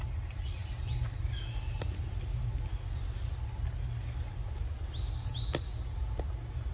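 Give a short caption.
Forest ambience.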